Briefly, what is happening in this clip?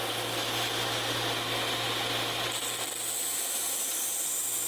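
Central Machinery belt sander running with a steady motor hum while the steel blade of a railroad-spike knife is ground against the belt.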